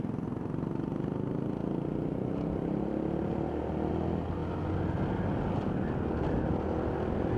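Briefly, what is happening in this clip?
Motorcycle engine pulling as the bike accelerates.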